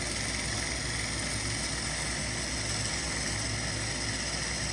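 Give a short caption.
Wood lathe running steadily with its motor humming under a hiss from the spinning pecan bowl blank.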